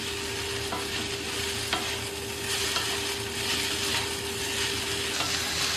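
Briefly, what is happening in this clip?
Chowmein noodles and vegetables sizzling steadily in a kadhai over a high flame as they are stir-fried, with a spatula clicking and scraping against the pan now and then.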